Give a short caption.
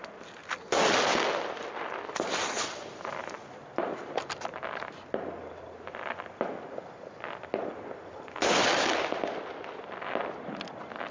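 Firecrackers and fireworks going off: many sharp cracks and pops.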